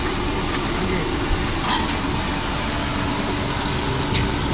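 Dal vadas frying in a kadai of hot oil: a steady sizzle with a couple of short crackles.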